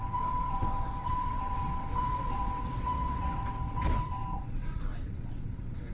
Yangpu District, Shanghai - Line 10 (Shanghai Metro)
from Youdian Xincun station to Wujiaochangstation, Binaural recording, Zoom H6+ Soundman OKM II
23 November 2013, 19:10